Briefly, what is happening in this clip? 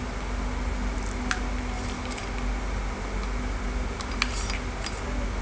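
Near-quiet room with a few faint, sharp clicks scattered throughout.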